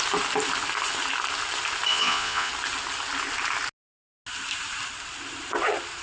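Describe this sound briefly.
Garlic cloves, ajwain, fenugreek seeds and cloves frying in oil over full heat: a steady sizzle with clicks and scrapes of a spatula stirring in the pan.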